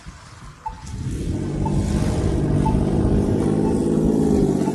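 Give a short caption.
A motor vehicle drives past on a wet street.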